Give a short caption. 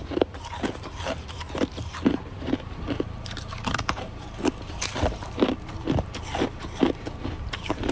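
Hard icicle ice being bitten and chewed.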